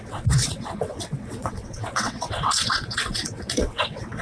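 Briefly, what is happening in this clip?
Close-miked ASMR eating sounds: wet chewing and lip-smacking of spicy chicken biryani eaten by hand, with fingers working through the rice.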